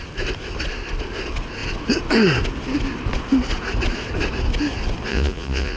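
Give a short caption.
Wind buffeting the microphone of a camera carried on a run, with regular faint thuds of running footsteps.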